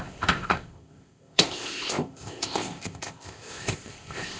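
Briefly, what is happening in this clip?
Small plastic toy pieces clicking and clattering as they are handled and set down on a hard table, with several stretches of rustling.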